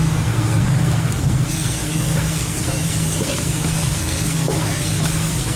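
Cashew nuts frying gently in ghee in a frying pan on a low flame: a faint, steady sizzle over a low steady hum.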